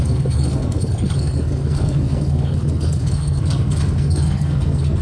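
Viar motor tricycle under way: a steady low engine drone, with the steel cargo cage rattling and clattering over the uneven lane.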